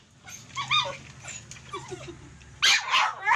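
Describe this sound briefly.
A dog barking and yipping in a string of short, high-pitched calls, about ten in all.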